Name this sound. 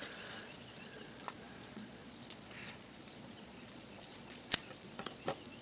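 ambience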